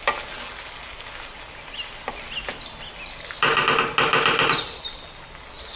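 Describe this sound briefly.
Sauce sizzling in a hot frying pan of Brussels sprouts while a wooden spatula stirs, with scattered taps and scrapes against the pan.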